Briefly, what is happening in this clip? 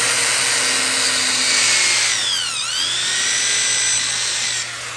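Handheld electric drill boring into a bamboo chair frame in several long runs, its whine rising and falling as the motor speeds up and slows.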